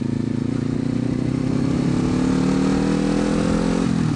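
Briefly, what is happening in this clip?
2019 Kawasaki Z400's parallel-twin engine under way, its pitch climbing with revs and dropping sharply at a gear change. After a brief dip, two quick rev blips follow, typical of downshifting.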